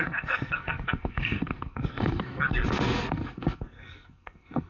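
People laughing in short, irregular bursts, the laughter dying away about three and a half seconds in.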